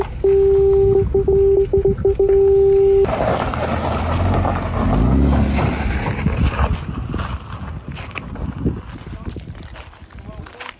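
BMW 540's parking-sensor warning beeping at one steady pitch, short beeps running into two longer held tones as the car closes on an obstacle while parking, stopping under three and a half seconds in. After that comes a car's engine and tyres on gravel, loudest about five and a half seconds in, then fading.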